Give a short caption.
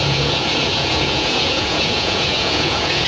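Fried rice frying in a wok over a gas wok burner: a steady rush of burner flame and sizzle.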